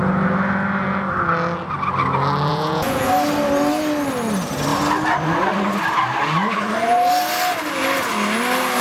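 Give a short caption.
Drift car engines revving hard and falling back again and again, with tyres screeching and skidding through long slides.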